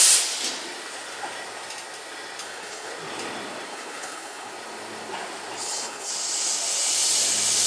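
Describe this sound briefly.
Hankyu 1000 series electric train approaching the platform.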